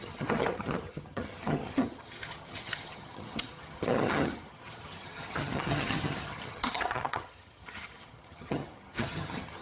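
Clear plastic bag crinkling and rustling as parts are pulled out of a cardboard box, with irregular knocks and thunks of the parts and cardboard against each other.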